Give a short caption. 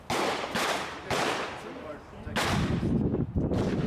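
Rifle shots on an outdoor firing line, over a dozen sharp cracks at irregular intervals from more than one gun, each trailing off in a short echo.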